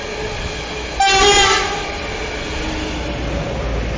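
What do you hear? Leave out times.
Freight train of tank wagons rolling through.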